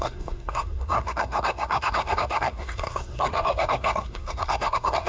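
Pastel stick scraped back and forth against the fine steel mesh grater of a round pastel sharpener: a quick, even run of rasping strokes.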